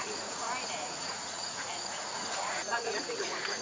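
Steady high-pitched drone of insects chorusing, unchanging throughout, with faint voices murmuring in the background.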